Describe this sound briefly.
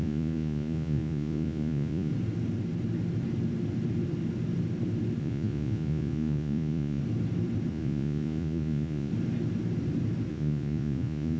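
Steady cabin rumble of a Boeing 777-200ER in flight: engine and airflow noise heard inside the passenger cabin from a window seat over the wing, even and unchanging.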